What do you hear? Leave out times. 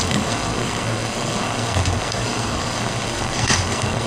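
Hands handling and clamping a small aluminium wire-bending jig: sparse light clicks and taps.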